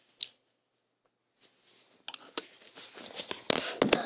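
Handling noise from a handheld camera being moved about: one click, a second or so of near quiet, then a run of taps, clicks and rustles, the sharpest few near the end.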